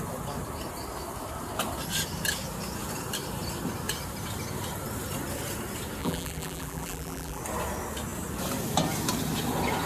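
Food sizzling in a wok while a metal spatula stirs and scrapes it, with scattered sharp clinks of the spatula against the wok.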